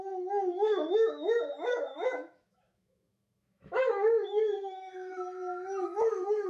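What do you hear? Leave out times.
Male dog howling in long drawn-out howls.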